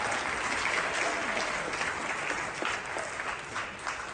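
Congregation applauding, the clapping dying away near the end.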